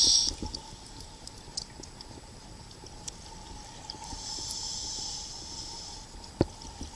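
Underwater sound picked up by a scuba diver's camera: a steady faint hum, with the hiss of breaths drawn through a scuba regulator, a short loud one at the start and a longer, softer one about four seconds in. A single sharp click comes near the end.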